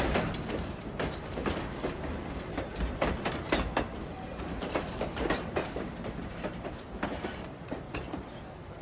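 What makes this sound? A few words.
freight train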